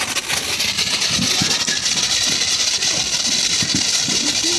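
TNT Lightning Flash ground fountain firework burning: a steady hiss of spraying sparks with fine crackling, growing slightly louder.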